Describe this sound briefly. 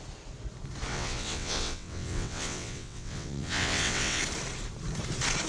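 Skis scraping and carving through packed snow, a swell of hiss with each turn, several turns in a row, over steady low wind buffeting on the microphone.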